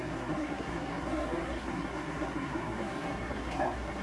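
Air blower of a floating-ball exhibit running steadily, a constant hum and rush of air.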